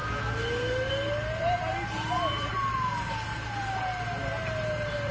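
Fire engine siren wailing in one slow rise and fall, peaking about halfway through. Under it runs a steady high tone and a low, even engine hum.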